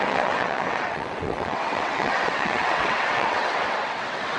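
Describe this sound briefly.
Electric locomotive horn sounding two long blasts as the train approaches.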